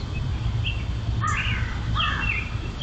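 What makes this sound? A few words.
birds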